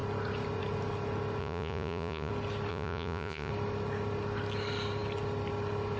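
Steady low machine hum, with a few faint, short clicks and smacks of eating by hand: fingers working rice and chewing.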